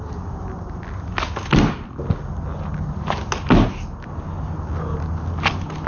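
Practice board slapping down onto a mat over gravel three times, about two seconds apart, as the rider lands hops and spins.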